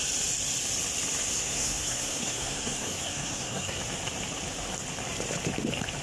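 Batter-coated egg (pantoa pitha) deep-frying in hot oil, with a steady bubbling sizzle that swells as the batter goes in. Sharp crackling spatters start near the end.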